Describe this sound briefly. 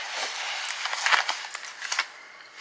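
Paper pages of a handmade junk journal being turned and handled: paper rustling in a few swells, with light clicks and ticks between them.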